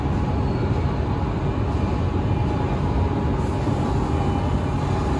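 Woodworking factory machinery running: a steady, loud mechanical drone with a constant high whine over it.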